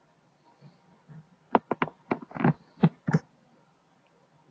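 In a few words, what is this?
clicks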